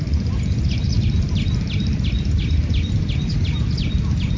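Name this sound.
bird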